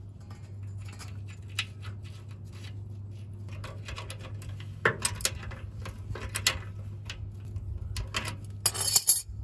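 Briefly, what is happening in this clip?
Speedometer cable's knurled nut being screwed by hand onto the speedo bullet on a TH350 transmission.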